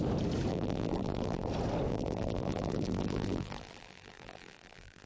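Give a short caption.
Mountain bike riding down a dirt singletrack.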